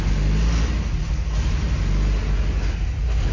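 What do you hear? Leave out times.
Turbocharged Honda LS VTEC engine idling, loud and low, and running badly on a very lean air-fuel mixture.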